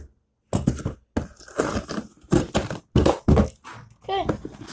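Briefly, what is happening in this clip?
Cardboard shipping box being torn open by hand.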